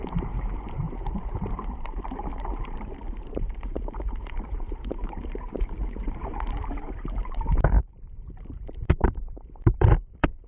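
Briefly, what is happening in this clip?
Underwater sound picked up by a camera in a waterproof housing: a steady muffled water rush with scattered clicks and taps.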